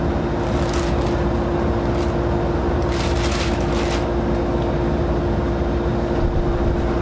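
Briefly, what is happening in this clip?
Steady hum inside the cabin of a Senboku 7020 series electric train standing at a station waiting to depart, with no traction motor sound.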